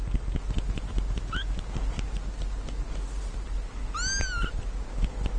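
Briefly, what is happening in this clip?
Three-week-old kittens mewing.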